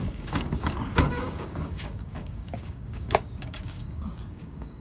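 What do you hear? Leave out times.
Scattered knocks, clicks and clatter.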